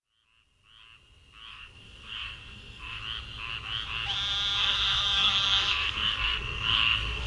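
A chorus of frogs calling: short, high, repeated calls, about one to two a second, over a low rumble, fading in about half a second in and growing louder.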